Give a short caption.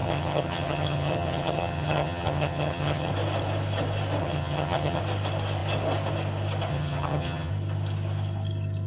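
Front-loading washing machine filling: water pours and splashes into the drum onto sudsy laundry, over a steady low hum.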